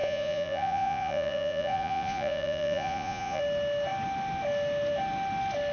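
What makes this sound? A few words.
crossing alarm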